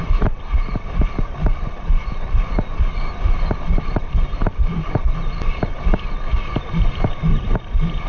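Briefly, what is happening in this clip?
Low knocking thumps from a small wooden fishing boat rocking on the sea, under a steady faint whine.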